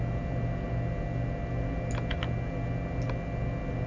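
Steady low electrical hum of a quiet room, with four faint clicks at the computer between about two and three and a half seconds in.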